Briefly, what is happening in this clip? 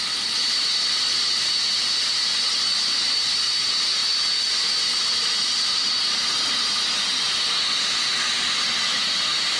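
Rig-mounted electric diamond core drill boring through a reinforced concrete (RCC) floor slab, its motor running loud and steady with a high-pitched whine over a grinding hiss.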